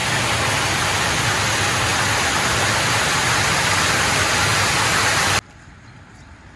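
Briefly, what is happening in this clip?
Steady rush of water pouring over a low weir.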